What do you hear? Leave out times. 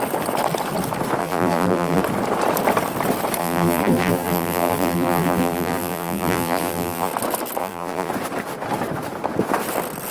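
Downhill mountain bike descending fast over rocky dirt singletrack, heard from a helmet-mounted GoPro: a continuous crunch and rattle of tyres, chain and frame over gravel and stones.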